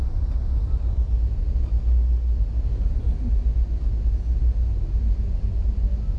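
Passenger train running, heard from inside the carriage: a steady low rumble with no breaks.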